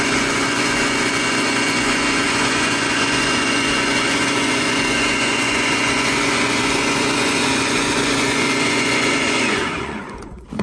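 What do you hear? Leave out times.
Food processor motor running steadily, grinding green banana, ripe plantain and yautía into pastel dough.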